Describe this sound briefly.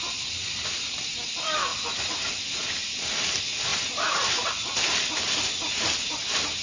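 Chickens clucking in short, irregular calls over a steady high-pitched insect drone.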